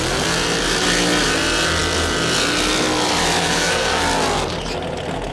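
High-powered drag racing car engines revving hard during burnouts, loud and continuous. The engine pitch slides down about four seconds in.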